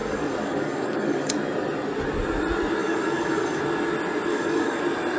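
A steady droning hum that keeps going after the appliance has been switched off at the wall socket. One sharp click comes about one and a half seconds in.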